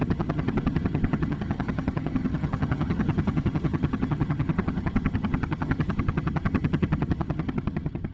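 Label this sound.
machine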